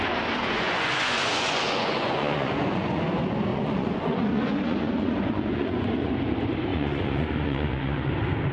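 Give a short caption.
Seven BAE Hawk T1 jets, with Rolls-Royce Turbomeca Adour turbofans, flying past overhead in close formation.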